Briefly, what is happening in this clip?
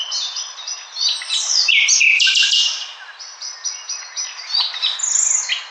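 Nightingale singing.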